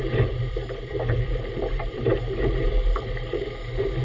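Choppy water slapping against the hull of a small boat in uneven splashes, with wind on the microphone.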